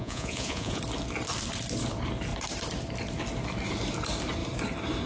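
A person chewing a crusty baguette sandwich with the mouth closed: many small, irregular crunchy clicks.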